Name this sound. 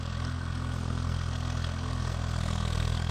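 tractor engine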